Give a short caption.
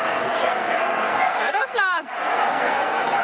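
An excited agility dog barking and yipping as it runs the course, over steady crowd chatter in a large hall.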